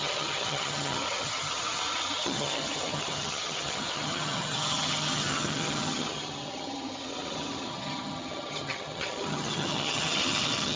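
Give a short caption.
Steady factory machinery hum and hiss.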